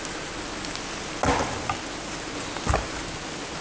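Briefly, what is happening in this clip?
Chopping wood with a hand-held blade.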